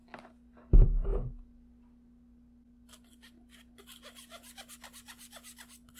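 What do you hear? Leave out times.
A single thump.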